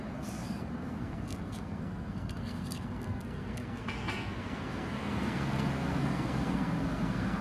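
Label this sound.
road traffic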